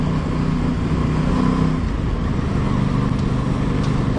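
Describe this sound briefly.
Aprilia Tuono 660's parallel-twin engine running steadily at low cruising speed, heard from the rider's helmet camera over a broad rush of wind and road noise.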